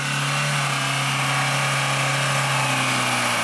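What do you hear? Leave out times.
Mahindra Thar's diesel engine pulling steadily under load as the 4x4 climbs a rutted dirt slope, getting steadily louder as it comes closer, with its tyres churning through loose dirt.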